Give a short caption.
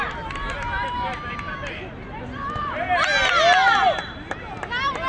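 Women's voices shouting and calling out during play, many short high-pitched calls overlapping one another.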